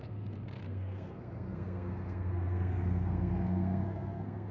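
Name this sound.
vehicle engine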